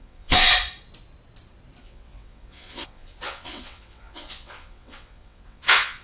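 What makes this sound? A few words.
air rifle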